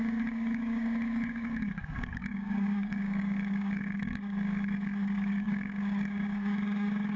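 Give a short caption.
Suzuki sport bike engine pulling steadily uphill.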